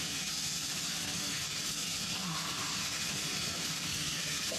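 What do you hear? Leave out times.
Kitchen faucet running steadily as hands are washed under it, rinsing off raw chicken.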